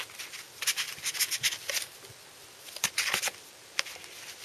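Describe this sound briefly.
A magnet being scraped and tapped over a small gunked-up engine oil strainer on paper towel, while checking it for metal filings. Scattered light clicks and scratches come in small clusters throughout.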